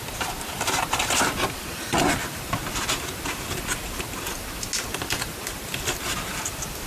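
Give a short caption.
Cardstock being handled and folded by hand: scattered light taps, crinkles and rustles of stiff paper, coming in small clusters with quiet stretches between.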